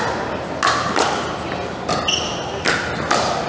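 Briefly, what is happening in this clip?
A pickleball rally: paddles strike the plastic ball back and forth in sharp pops.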